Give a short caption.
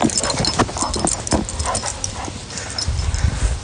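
Black Labrador playing with a rubber Chuckit ball.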